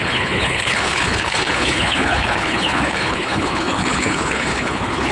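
Grain pouring onto a plastic tarp in a steady hissing stream, with a few faint bird chirps over it.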